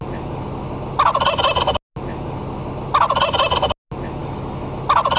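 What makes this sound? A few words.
turkey gobble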